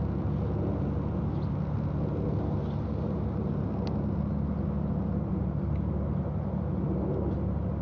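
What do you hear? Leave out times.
Steady low rumble of distant road traffic, with a few faint clicks.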